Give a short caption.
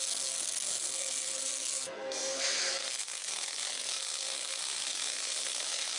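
Panasonic TAWERS robot's Active MAG welding arc at about 120 A, a steady hissing crackle with a constant hum underneath.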